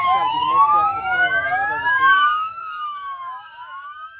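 Police car sirens wailing, two or more overlapping, each rising and falling in pitch. A low rumble underneath cuts out after about two and a half seconds, and the sirens go on more quietly.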